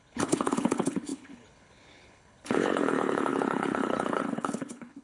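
Moki 61 LS two-stroke glow engine being spun by an electric starter in two short bursts. On the second, longer burst it fires and runs briefly, then stops abruptly about five seconds in.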